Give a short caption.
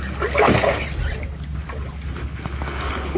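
Fishing boat's engine running with a steady low hum, with water splashing against the hull.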